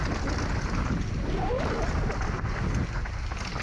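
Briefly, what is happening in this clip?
Wind buffeting an action camera's microphone, with the rumble and rattle of a downhill mountain bike's tyres and frame over a dirt and rock trail at speed.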